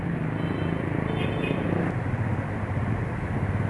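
Honda CS1's small single-cylinder four-stroke engine running at low speed in dense, slow traffic. It makes a steady low hum over the rumble of the surrounding motorbikes and cars.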